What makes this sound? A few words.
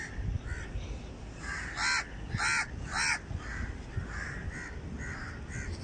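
crow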